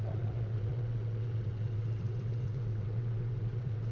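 A berthed ship's engine running steadily, giving an even low hum.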